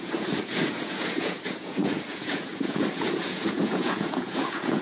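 English setter puppy scuffling and pouncing on a fabric beanbag: a run of irregular soft thumps and scuffs, the sharpest about two and three seconds in.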